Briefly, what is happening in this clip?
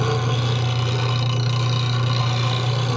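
Bench grinder running with a steady motor hum while a bowl gouge's bevel is ground on the wheel.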